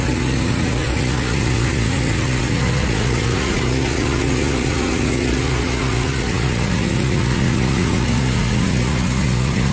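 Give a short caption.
A one-ton mini excavator's 13-horsepower Briggs & Stratton gasoline engine running steadily while the machine digs, with small shifts in pitch along the way.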